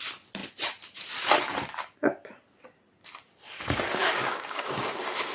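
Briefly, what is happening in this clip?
Paper rustling as a rolled diamond painting canvas is handled and opened: a few short scrapes and crinkles.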